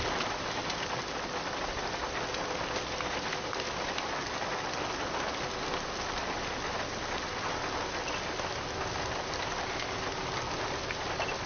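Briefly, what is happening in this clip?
Steady rain pattering, with small drop ticks all through, over a faint steady hum of distant heavy machinery.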